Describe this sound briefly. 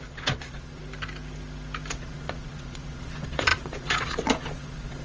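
Scattered light clicks and taps at irregular intervals as the plastic case and circuit board of a 1980s Bush clock radio and a small screwdriver are handled on a silicone work mat, over a faint steady low hum.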